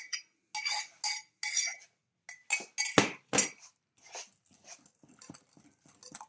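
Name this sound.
kitchen utensils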